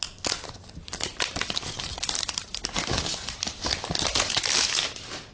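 Clear plastic protective wrap being peeled off a new smartphone: a dense run of crinkling and crackling that starts a moment in and dies away near the end.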